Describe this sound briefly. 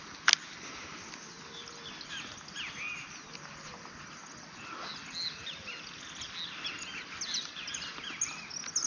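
Outdoor quiet with many birds chirping and calling.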